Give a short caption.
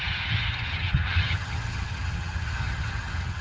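Airflow buffeting the camera microphone during a paraglider flight.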